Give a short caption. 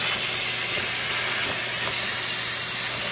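McCulloch 1385 steam cleaner's wand hissing out steam in a continuous jet.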